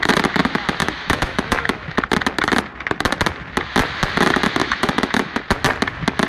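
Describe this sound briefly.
Aerial fireworks display.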